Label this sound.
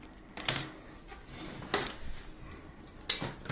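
plastic packaging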